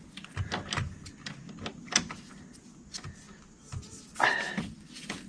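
Scattered light clicks and knocks of hand tools and metal parts being handled on a van, with a short scrape about four and a half seconds in.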